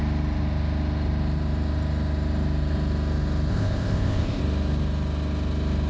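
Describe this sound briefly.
Outrigger boat's engine running at a steady pitch while the boat is under way.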